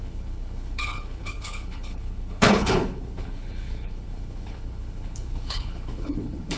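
Stainless steel brew pot clanking and ringing as it is handled and set down, with one loudest knock about two and a half seconds in, then lighter clicks and knocks, over a steady low hum.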